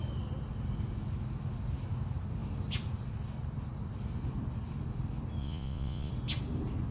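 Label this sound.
insects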